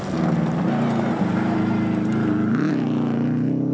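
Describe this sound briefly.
Subaru Impreza rally car's turbocharged flat-four engine at full throttle on a gravel stage, its revs climbing and dropping again and again through gear changes and lifts.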